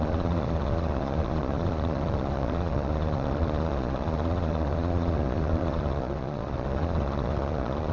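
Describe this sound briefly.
Comco Ikarus C42C ultralight's engine and propeller running steadily in cruise.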